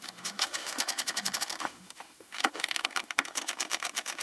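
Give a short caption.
Hand screwdriver clicking rapidly as it turns out the screws holding a car subwoofer to its mounting plate, in several runs with brief pauses between.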